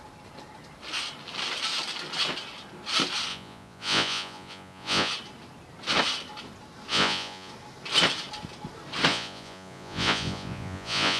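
A person bouncing on a trampoline, about one bounce a second, each landing giving a short burst of mat and spring noise.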